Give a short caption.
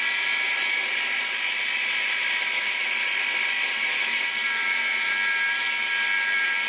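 Angle grinder running at a steady pitch while its abrasive disc cuts into a stuck steel bearing on a washing-machine transmission shaft: a continuous motor whine under loud grinding noise.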